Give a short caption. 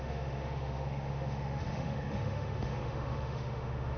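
Combine harvester engine running steadily, heard from on board the machine.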